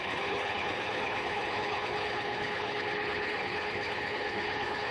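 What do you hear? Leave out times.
Hardinge HLV-H-EM toolroom lathe running.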